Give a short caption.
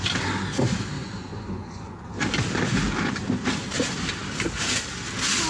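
Scattered light clicks and rustles of a phone being handled in a car cabin, over a faint low steady hum.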